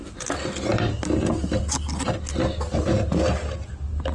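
Scattered light clicks and taps of metal parts as a hand works the throttle control lever and linkage on a 5 hp Briggs & Stratton engine, over a low steady hum.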